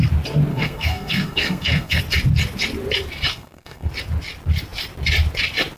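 Metal spoon scraping soft aloe vera gel off the inside of a leaf in repeated short, wet strokes, two or three a second, with soft low knocks of hands and leaf against the bowl.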